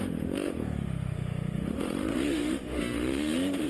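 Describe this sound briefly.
Motocross bike engine revving hard and dropping back over and over as it is ridden around a dirt track.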